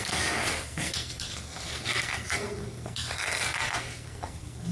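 Utility knife scraping and cutting into a plaster leg cast in a series of short, irregular scratchy strokes.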